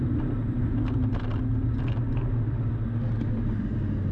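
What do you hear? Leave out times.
Car being driven slowly along a city street.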